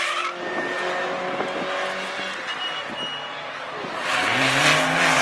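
Race car tyres skidding as a Porsche Boxster race car slides through the corner, the skid cutting off about half a second in. Near the end another race car's engine comes past loudly, its pitch rising and then dropping.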